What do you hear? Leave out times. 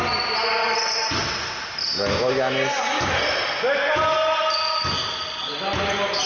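A basketball being dribbled on an indoor court, its bounces ringing in a large hall. Sneakers squeak on the floor and players call out during live play.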